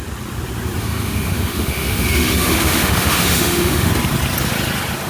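Clothing being handled: fabric rustling as a denim jacket is pulled out and spread, loudest in the middle, over a steady low rumble.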